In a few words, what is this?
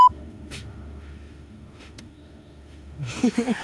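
censor bleep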